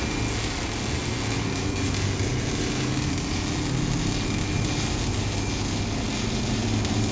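Arc welding on a new exhaust pipe under a lifted pickup: a steady crackling arc over a steady low hum, growing a little louder near the end.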